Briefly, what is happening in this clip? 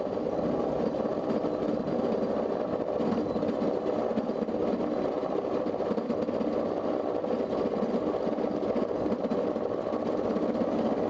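Homemade milling machine driven by a treadmill motor running steadily, with its spindle turning.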